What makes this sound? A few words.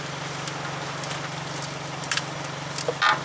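breaker bar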